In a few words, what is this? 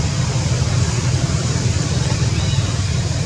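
rumble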